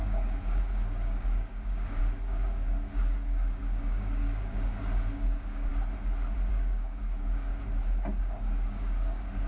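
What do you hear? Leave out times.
Cab noise of a Class 186 TRAXX electric locomotive running light engine: a steady deep rumble with a constant machine hum.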